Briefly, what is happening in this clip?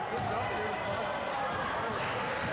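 A basketball bouncing on a hardwood gym floor under steady, overlapping chatter and shouts from players and spectators, echoing in a large gym.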